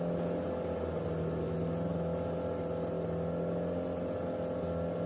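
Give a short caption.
Boat's outboard motor running steadily at slow trolling speed, an even drone.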